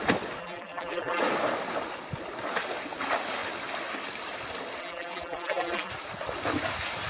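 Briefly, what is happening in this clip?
Low wind rumble on the microphone.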